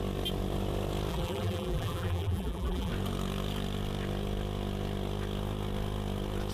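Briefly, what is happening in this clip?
Honda Beat Street scooter's small single-cylinder engine running at a steady pull as it climbs a steep hill road.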